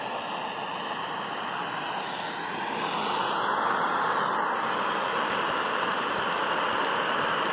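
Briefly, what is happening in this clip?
Gas torch flame hissing steadily after a couple of clicks as it lights.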